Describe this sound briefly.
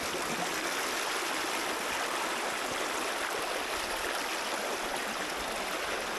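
Shallow creek rippling and gurgling over rocks and gravel in a steady rush of running water.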